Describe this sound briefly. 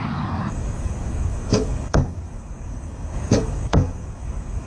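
Recurve bow shots at a foam target boss.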